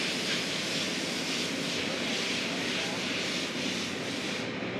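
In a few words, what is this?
air hiss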